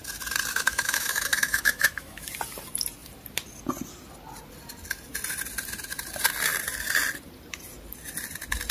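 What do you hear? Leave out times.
A kitchen knife blade scraping the softened outer layer off water-soaked grey chalk bars. The scraping comes in repeated spells of strokes with short pauses, and light clicks and taps of the blade fall between them.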